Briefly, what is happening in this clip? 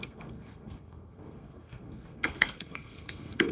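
Irregular light clicks and knocks from small plastic parts and cables being handled.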